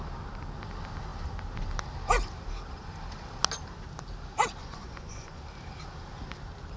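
A dog gives two short yipping barks a couple of seconds apart, over the steady low rumble of a slow-moving car. A single sharp click falls between the barks.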